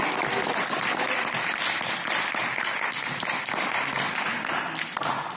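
Spectators clapping in applause for a point awarded in a kendo bout, the clapping thinning out and fading away toward the end.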